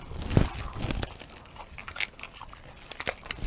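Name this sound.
lettuce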